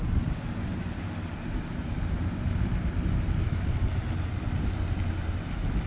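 Low, fluctuating rumble of wind buffeting the microphone, with faint outdoor background noise.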